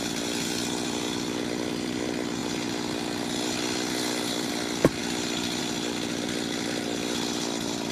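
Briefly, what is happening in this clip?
Gas chainsaw cutting firewood logs.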